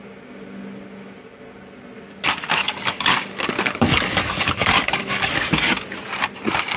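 Blister-packed toy cars on cardboard backing clattering and crinkling as they are handled in a cardboard box. A dense run of irregular clicks and rustles starts about two seconds in and stops shortly before the end.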